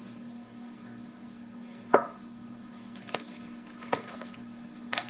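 Ceramic teacup set down on a wooden table with one sharp knock about two seconds in, followed by a few lighter clicks and taps as the clear plastic display box is handled.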